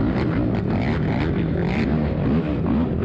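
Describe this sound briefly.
Yamaha YFZ450 race quad's single-cylinder four-stroke engine at racing throttle, its pitch climbing and dropping as the rider works the throttle and gears.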